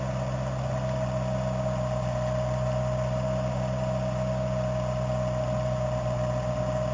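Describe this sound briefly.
Toyota AW11 MR2's four-cylinder engine idling steadily through a TRD header and R6 titanium muffler.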